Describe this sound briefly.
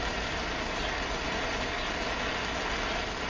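MAPP gas hand torch burning with a steady rushing hiss, its flame heating the spine of a forged steel knife blade for a differential temper.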